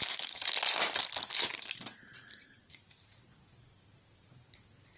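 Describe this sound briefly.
Foil wrapper of a Magic: The Gathering booster pack being torn open and crinkled by hand.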